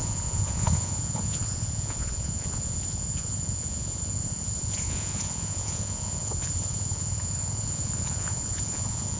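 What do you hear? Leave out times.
Steady, unbroken high-pitched drone of insects in tropical forest, holding one level throughout.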